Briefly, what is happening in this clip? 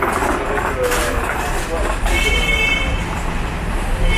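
City street ambience: traffic going by on the road.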